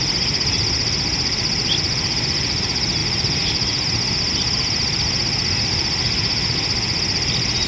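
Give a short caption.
Steady outdoor bush ambience: a continuous high-pitched drone, a low rumbling haze underneath, and scattered short faint chirps.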